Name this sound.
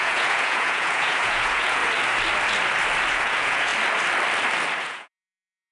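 applause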